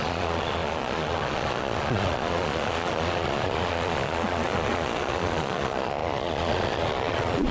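Steady rushing of wind on the microphone and water along a canal, with a faint low hum beneath it. One sharp knock near the end.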